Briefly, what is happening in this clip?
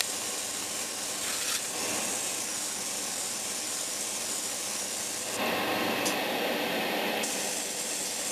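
Airbrush spraying Alclad II lacquer chrome, its hiss coming and going in bursts over a steady mechanical hum from the air supply.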